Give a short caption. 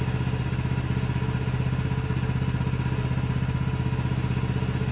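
An engine idling steadily.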